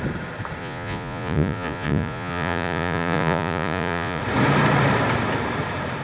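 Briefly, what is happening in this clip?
2005 Jeep Wrangler Unlimited Rubicon's 4.0-litre straight-six engine running at low speed, its revs rising and falling as the Jeep crawls over a rocky trail. Sharp clicks and knocks of the tyres on rock are scattered through it.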